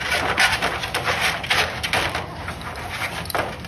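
Young bulldog puppies squirming against each other in their bedding: an irregular run of short rustles and scuffs.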